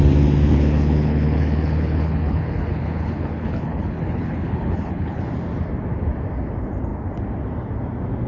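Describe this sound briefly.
A train passing by.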